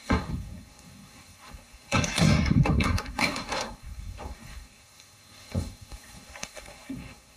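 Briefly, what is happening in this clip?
Interior door being worked by hand: sharp thuds and clicks as it swings against the frame and the knob's latch catches.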